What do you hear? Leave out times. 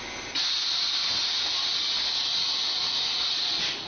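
Ikarus 280 articulated bus heard from inside the passenger cabin.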